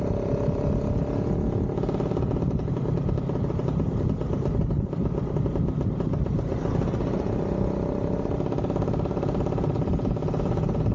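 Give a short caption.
Motorcycle engine running under way, with wind noise over the microphone.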